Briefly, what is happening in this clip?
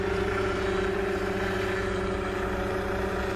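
Agricultural spraying drone coming down low on a spraying pass, giving a steady hum of several even tones.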